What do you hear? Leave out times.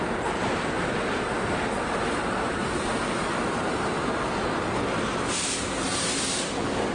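Vintage New York City subway cars (R1–R9 'Arnines') running past through a station: steady rumble and clatter of wheels over the rail joints with faint drawn-out wheel squeal.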